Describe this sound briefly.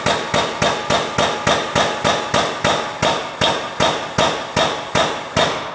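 Shop press's air-over-hydraulic pump driving the ram down to press a taper bearing onto a transmission main shaft. It runs in two short continuous bursts.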